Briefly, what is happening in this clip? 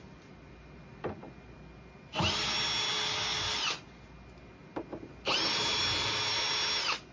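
Cordless drill/driver backing out the screws that hold the drivers in a PA speaker cabinet.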